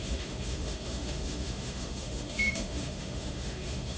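Wire whisk scraping and swishing against the bottom of a stainless steel skillet, stirring a thin gravy.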